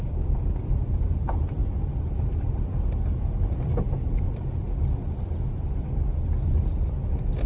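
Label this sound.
car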